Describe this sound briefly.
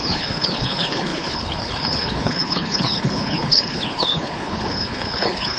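A faint, steady high-pitched insect drone with many short, quick bird chirps over it.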